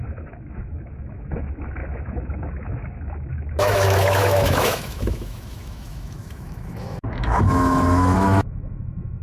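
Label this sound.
electric motor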